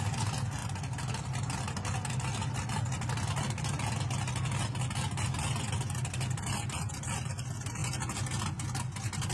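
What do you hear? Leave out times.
Drag car's engine running loudly with a deep, steady rumble.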